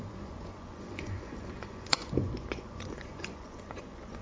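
A person chewing a mouthful of sandwich with the mouth closed: scattered moist mouth clicks, the sharpest about two seconds in.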